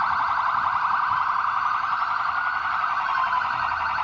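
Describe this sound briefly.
Several police vehicle sirens wailing at once as a convoy drives past, their overlapping rising and falling tones blending into one continuous wail.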